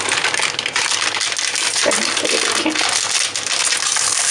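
Plastic Oreo biscuit wrappers crinkling as the packets are opened by hand: a dense, irregular crackle of sharp clicks that starts about a second in and is loudest near the end.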